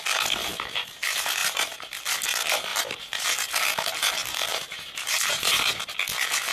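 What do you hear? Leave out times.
Baseball card pack wrappers being ripped open and crinkled by hand, a long dense run of tearing and rustling.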